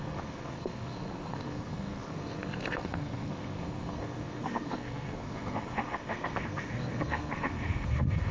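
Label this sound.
duck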